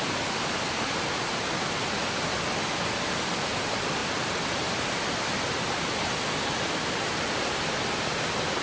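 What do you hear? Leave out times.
Steady rush of a swollen, silt-laden mountain river in flood, a dense even noise of fast water with no breaks.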